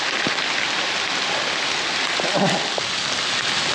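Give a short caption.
Steady hiss of heavy rain and of bicycle tyres rolling through water on a soaked road.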